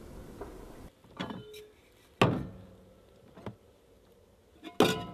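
A steady rushing noise cuts off about half a second in. It gives way to a series of clunks and clatters from camp cooking gear being handled and set down on a pickup's tailgate and in its truck bed, the loudest about two seconds in and a quick cluster near the end.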